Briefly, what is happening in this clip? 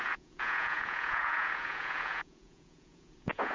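A single-engine propeller plane's engine drones steadily, heard over the cockpit audio feed as the takeoff roll begins.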